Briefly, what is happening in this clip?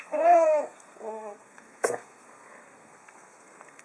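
Five-week-old puppies vocalizing as they play-fight.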